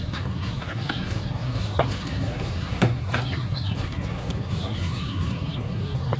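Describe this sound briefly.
Chickens clucking, with short chirping bird calls and a steady low hum throughout.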